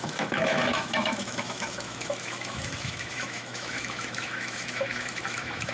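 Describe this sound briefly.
Kitchen tap running into a stainless steel sink as a spoon and dish are rinsed under it.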